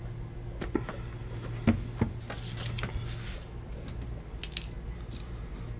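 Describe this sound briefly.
Trading cards and plastic card holders being handled on a table: scattered light clicks and taps over a steady low hum.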